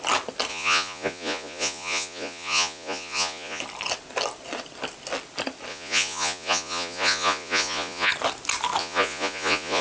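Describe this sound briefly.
Close-miked chewing of bread: soft mouthfuls with many small crisp crackles from the sugar- and injeolmi-powder-coated crust of green tea injeolmi bread, in an irregular run of bites and chews.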